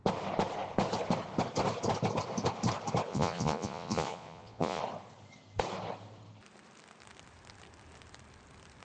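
A rapid volley of gunshots, several a second for about four seconds, followed by two single shots about a second apart, picked up at a distance by a doorbell camera's microphone.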